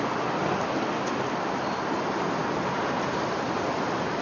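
Works toilet bowl cleaner pouring from its jug into a plastic soda bottle packed with aluminum foil: a steady trickling splash of liquid.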